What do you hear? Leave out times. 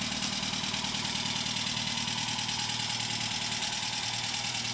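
1955 Nash Metropolitan's Austin-built four-cylinder engine idling steadily, slowly fading a little.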